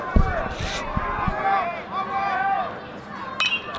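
Ballpark crowd chatter and background voices, then, near the end, one sharp metallic ping with a short ring: a metal college baseball bat striking the pitch.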